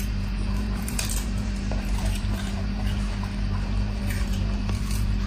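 Baby monkey chewing carrot: small, irregular crunching clicks over a steady low hum.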